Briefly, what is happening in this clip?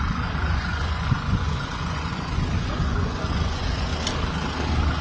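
Outdoor background noise on a handheld phone microphone.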